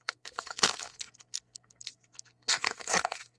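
Wrapper of a baseball card pack crinkling and tearing as it is ripped open, in quick sharp crackles that are loudest about half a second in and again in the last second or so.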